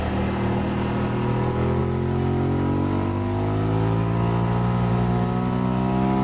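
Sport motorcycle engine heard from on board, running steadily and then rising smoothly in pitch as the bike accelerates, with a sudden drop in pitch at the very end, as at an upshift. Wind rushing over the bike lies under the engine note.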